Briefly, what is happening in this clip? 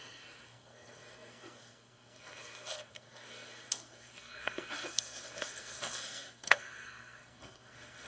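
Handling noise from a hand-held camera and the device being moved, with rustling and a few sharp knocks.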